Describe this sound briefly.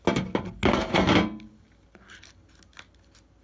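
Handling noise from a phone and its case being moved around.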